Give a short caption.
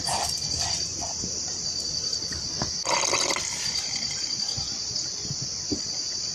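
Steady high insect chirring with a fast pulse throughout.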